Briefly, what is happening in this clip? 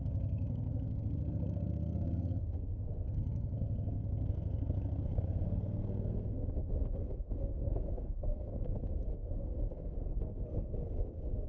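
Honda VTX1300C's liquid-cooled V-twin engine pulling up through the gears.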